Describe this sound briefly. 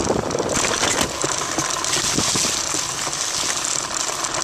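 Turner recumbent bicycle rolling over asphalt.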